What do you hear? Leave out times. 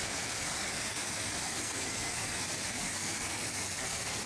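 Jets of a fountain splashing down: a steady, even rush of water.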